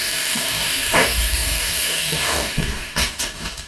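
Small toy quadcopter's electric motors and propellers whirring steadily with a hiss, cutting out a little under three seconds in, followed by a couple of sharp knocks as the quad comes down on the floor.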